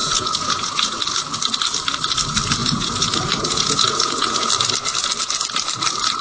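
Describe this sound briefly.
Underwater sound of scuba regulator exhaust bubbles.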